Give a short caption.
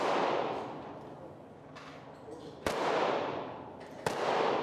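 Rifle shots fired at irregular intervals, some singly and some in quick pairs and strings, about two dozen in all.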